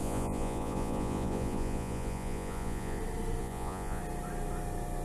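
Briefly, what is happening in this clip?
Tobu Tojo Line electric train standing at a station platform with its doors open: a steady low hum and rumble from its idling on-board equipment.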